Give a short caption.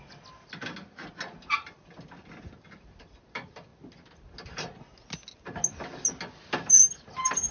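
Scattered metallic clicks and knocks of hand tools and steel mounting parts as a plow mount bolt and bracket are worked loose.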